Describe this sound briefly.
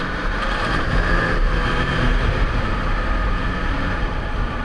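Snowmobile engine running while the sled is ridden along a trail, its pitch rising and falling as the throttle changes.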